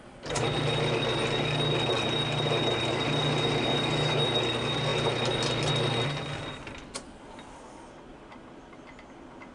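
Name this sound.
metal lathe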